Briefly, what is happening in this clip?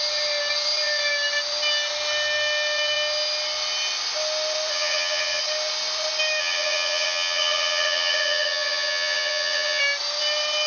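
Electric router with a straight bit running at high speed and cutting into wood: a steady high-pitched whine with a hiss of cutting over it, its pitch wavering slightly as the bit is guided through the carving.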